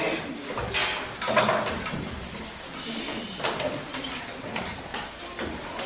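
Footsteps, shuffling and scattered knocks as a group of children moves about, with brief murmured voices among them.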